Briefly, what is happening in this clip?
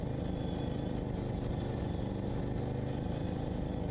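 John Deere walk-behind lawn mower's single-cylinder engine running steadily with no load, its speed wavering slightly now and then: a roadside-found mower that has been brought back to life.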